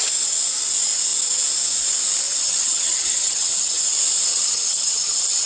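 Steady high-pitched drone of rainforest insects, several shrill tones held together over a hiss, with one click at the very start.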